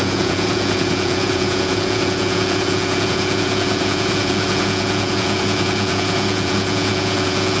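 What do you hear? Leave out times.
Helicopter engine and main rotor running on the ground before take-off, heard from inside the cabin. The sound is steady and loud.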